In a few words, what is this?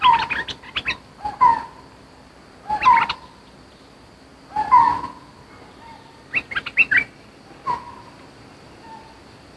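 bulbul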